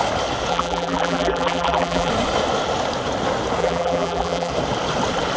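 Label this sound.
sea waves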